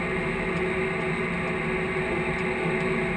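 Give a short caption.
Case IH tractor's diesel engine running steadily under load while pulling a field cultivator, heard from inside the cab as an even drone with several steady tones.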